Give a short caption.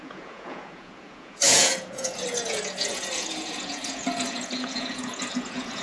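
Water poured from a plastic bottle into a metal camping pot.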